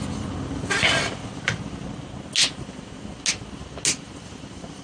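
About five short, sharp clicks at irregular intervals, the loudest about two and a half seconds in, over a faint low hum.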